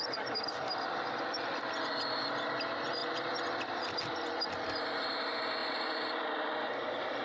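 Garden-scale model train rolling past close by: a steady rumble of wheels on the rails, with small metallic clicks in roughly the first half.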